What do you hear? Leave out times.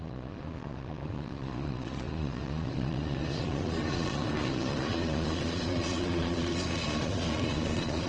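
Freight train passing.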